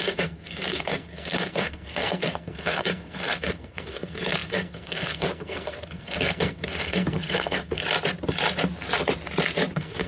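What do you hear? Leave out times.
Hands squeezing and poking slime.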